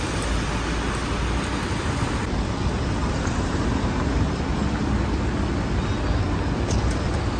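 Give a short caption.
City street traffic.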